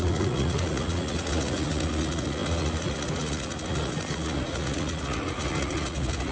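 CO2 MIG welding arc burning steadily on a vertical-up (3G) weld, with a continuous crackle and hiss.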